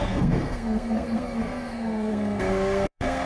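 McLaren Formula One car's Mercedes turbocharged V6 engine heard on-board, running with a steady note that steps to a new pitch about two and a half seconds in. The sound cuts out twice for a moment near the end.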